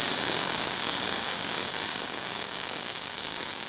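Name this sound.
welding arc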